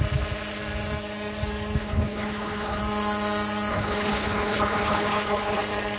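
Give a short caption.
Goosky S1 electric RC helicopter in flight: its rotors and motors make a steady, high whine.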